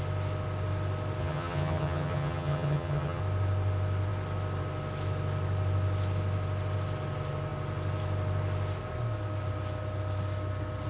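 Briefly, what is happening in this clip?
A ferry's engine running under way: a loud low drone with a steady whine above it, over the rush of wind and water.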